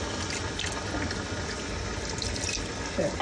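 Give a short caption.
Chicken and spice masala sizzling in hot oil in a cooking pot: a steady hiss with a few light clicks.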